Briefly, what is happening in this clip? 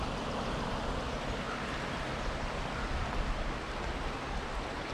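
Steady rush of a river flowing over shallow rapids.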